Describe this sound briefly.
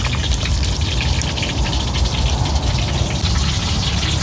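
Wet chewing and mouth sounds of someone eating steamed enoki mushrooms, with small clicks and taps throughout.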